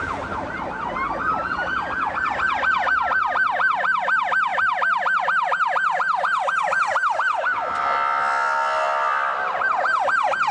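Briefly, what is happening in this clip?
An emergency-vehicle siren rapidly yelping up and down in pitch.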